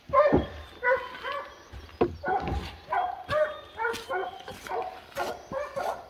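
Hunting hounds barking over and over, short calls at about two a second with no let-up.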